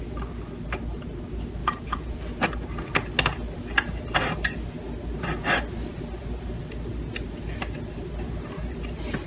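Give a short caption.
Light clicks and taps of 3D-printed PLA plastic tiles being handled and pressed into place against a plastic box, scattered and irregular, over a steady low background hum.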